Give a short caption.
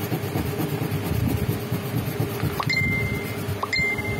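Colouring on paper: a green colouring tip scratching in short, quick back-and-forth strokes across the page.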